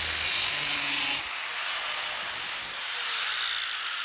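Angle grinder in a sharpening jig grinding the edge of a steel lawn mower blade, a high motor whine over the scraping of the disc on the metal. About a second and a half in the grinding stops, and the grinder's whine slowly falls in pitch as it winds down.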